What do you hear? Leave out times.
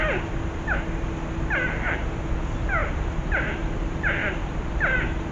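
An animal calling over and over.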